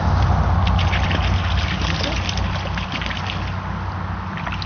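Stream water trickling through a roadside culvert, over the low rumble of a passing vehicle that fades away steadily. A few light ticks come between about one and three and a half seconds in.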